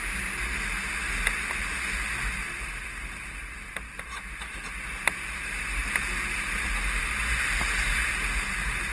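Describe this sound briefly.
Steady rush of wind over a radio-controlled model plane as it glides with its motor stopped, with a few faint clicks.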